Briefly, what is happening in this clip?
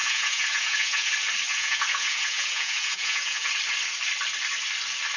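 Chopped vegetables frying in bubbling hot oil in a small pan.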